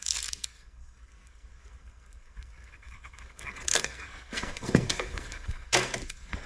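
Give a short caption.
Sheets of paint protection film rustling and crinkling as they are handled on the workbench, in irregular bursts with scattered clicks and taps.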